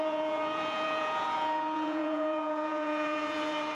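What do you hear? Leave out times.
Motor and propeller of a radio-controlled foam Alpha Jet park jet whining steadily in flight. The pitch wavers.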